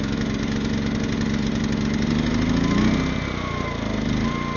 Sound effects > Other mechanisms, engines, machines
Gas Generator idling.